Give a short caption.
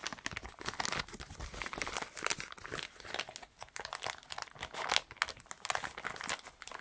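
Clear plastic packaging crinkling as it is handled, dense irregular crackles throughout.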